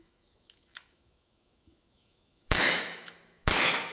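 Two gunshots from a 6 mm Flobert revolver, about a second apart in the latter half, each followed by a trailing echo. It is fired in quick succession with the trigger held down and only the hammer worked. A couple of light clicks come before the shots.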